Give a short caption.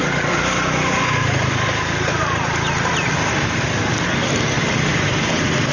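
Motorcycle engine running steadily at low speed, with road noise, a steady low drone throughout. Faint voices from the street come and go over it.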